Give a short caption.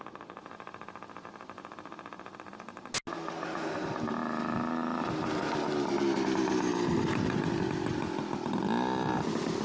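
Small Yamaha children's dirt bike engine revving up and down as it rides away, growing fainter.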